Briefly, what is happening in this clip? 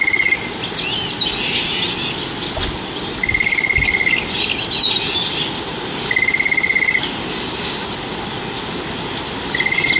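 Wild birds chirping and trilling over a steady low outdoor background.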